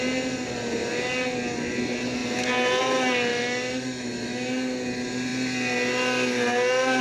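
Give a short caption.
Snowmobile engine running under throttle with a mostly steady note.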